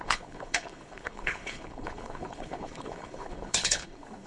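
Metal ladle scooping and pouring soup broth in a large cauldron, with sharp clinks of the ladle against the pot. The loudest clinks come in a quick cluster near the end.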